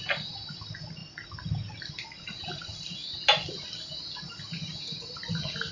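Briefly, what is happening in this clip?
Hara bhara kababs deep-frying in hot oil: a steady sizzle that grows slightly louder, with a few sharp clicks of a metal fork against the pan as the patties are turned.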